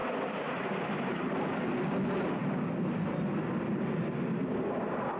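Formation of Sukhoi Su-27 fighters flying past, the steady rushing jet noise of their twin Lyulka AL-31F turbofans, swelling slightly about two seconds in.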